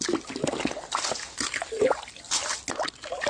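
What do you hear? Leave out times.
Ice chips and slush being scraped and scooped out of a freshly drilled ice-fishing hole with a small hand scoop.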